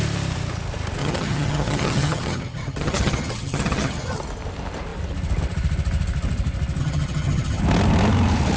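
Motorcycle-and-sidecar engine running with a fast low throb, growing louder about seven and a half seconds in. Two brief sharp noises break in about two and a half and three and a half seconds in.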